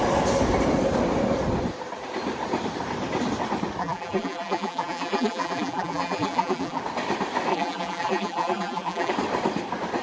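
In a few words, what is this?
train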